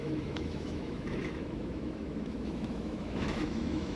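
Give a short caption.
Mercedes-Benz OC500LE bus's diesel engine and drivetrain running as the bus drives along, heard from inside the passenger cabin as a steady low drone.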